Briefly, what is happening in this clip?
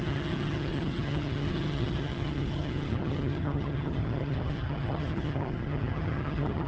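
Honda Super Cub C125's single-cylinder four-stroke engine running under way, with heavy wind noise on the action-camera microphone.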